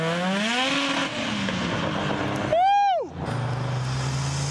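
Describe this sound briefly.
Pickup ute's engine revved hard as it pulls away from a burnout.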